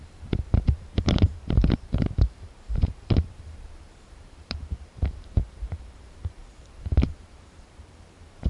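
Footsteps and scuffs of someone walking over a rocky dirt slope through dry brush, heard as irregular low thumps close to the microphone.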